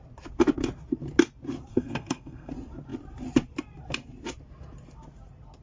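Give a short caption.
Kitchen knife stabbing and prying into the metal lid of a tin can, cutting it open by hand.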